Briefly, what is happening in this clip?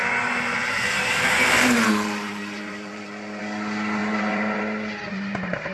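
WRC rally cars running flat out on a mountain stage.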